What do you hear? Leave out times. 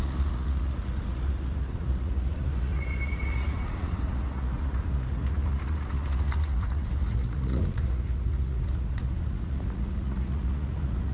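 City street traffic: cars passing over a steady low rumble.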